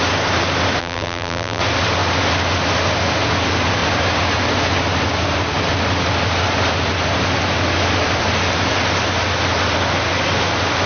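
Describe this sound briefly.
Steady rush of water churned up in a passenger motor boat's wake, over the low, even hum of the boat's engine.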